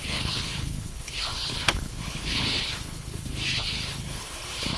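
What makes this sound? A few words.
pet brush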